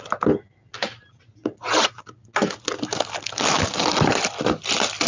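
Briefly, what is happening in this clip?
Plastic wrapping on a box of trading cards being torn open and crinkled: scattered short rips and rustles.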